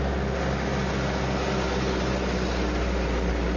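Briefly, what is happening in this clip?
A car driving steadily along a road, heard from inside the cabin: a continuous engine drone and road noise, with a thin steady high-pitched whine over it.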